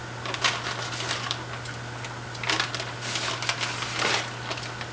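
Plastic zip-top bag crinkling in several short rustles as coated chicken drumsticks are taken out of it by hand and set on a wire rack.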